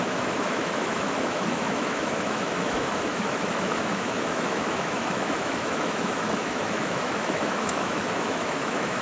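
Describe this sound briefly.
Shallow rocky stream flowing, a steady even rush of water that does not change.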